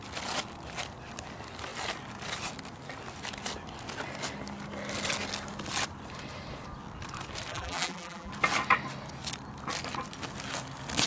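Wrapping paper being crinkled and torn in irregular rustling bursts, the loudest near the end.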